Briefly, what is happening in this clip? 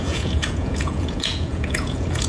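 Close-miked wet chewing and mouth smacking of a person eating soft braised meat, with frequent sharp lip and tongue clicks over a steady low hum.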